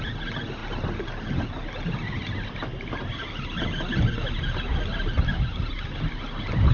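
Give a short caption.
Steady rumble and wash of a fishing boat at sea.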